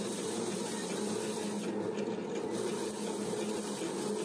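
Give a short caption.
Mini rice thresher's toothed drum spinning steadily, with a harsh rasping as bundles of rice stalks are held against it to strip off the grain. The rasp swells and eases several times as each bundle is fed in and pulled back.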